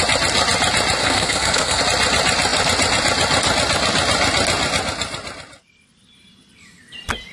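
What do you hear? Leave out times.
Small motor of a miniature DIY model tractor running steadily with a rapid rattling buzz as the toy drives along.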